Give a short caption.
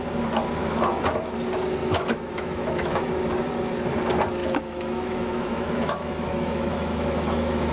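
Doosan DX180 LC excavator's diesel engine and hydraulics running steadily, with frequent knocks and cracks as the bucket works the forest ground, breaking through soil, roots and wood.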